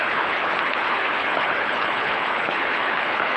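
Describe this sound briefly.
Black woodpecker pecking at a rotten fallen log.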